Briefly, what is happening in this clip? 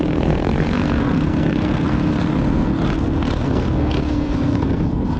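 Dirt bike engine running steadily under throttle while riding a rough dirt track, with the pitch shifting a little as the rider works the throttle. Scattered knocks and rattles from the bike over the uneven ground come through above it.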